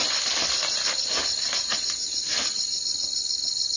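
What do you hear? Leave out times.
Insects chirping outdoors: a steady, high-pitched trill with a fast pulsing texture.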